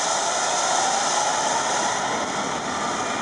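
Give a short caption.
Boeing 757 airliner's twin jet engines running as it moves along the runway past and away: a steady loud jet rush with fan whines that rise and fall in pitch.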